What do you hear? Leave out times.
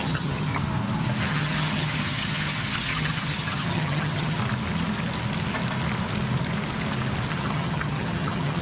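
Potato slices deep-frying in hot oil in a wire fryer basket.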